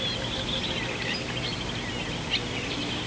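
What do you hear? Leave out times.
Many birds chirping and trilling together in a continuous chorus, over a faint low steady hum.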